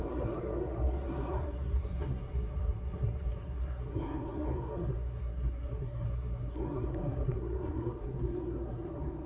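Amtrak train's locomotive horn, heard from inside a passenger car over the low rumble of the moving train. It sounds a long blast, a short one and another long one, the pattern of a grade-crossing signal.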